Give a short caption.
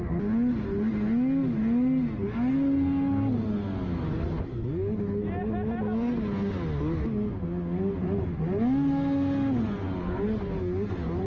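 Two-stroke snowmobile engine revving up and down again and again, loud and close, as the sled is ridden through deep powder.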